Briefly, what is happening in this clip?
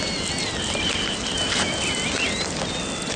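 Outdoor ambience: thin, high whistled bird calls, some held and some gliding, over a light hiss.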